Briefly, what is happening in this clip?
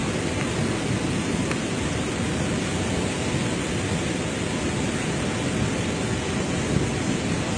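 The Ganga in monsoon flood: a swollen, silt-laden river rushing past in a steady, unbroken, deep rush of water.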